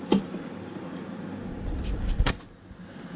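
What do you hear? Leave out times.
Hands working at a radiator's plastic drain fitting: scattered clicks and knocks.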